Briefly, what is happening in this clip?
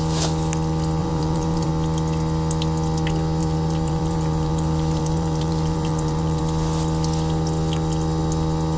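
Outdoor unit of a Friedrich M24YJ (rebranded LG) mini-split heat pump in its defrost cycle: a steady hum of several tones, with meltwater trickling and dripping off the outdoor coil.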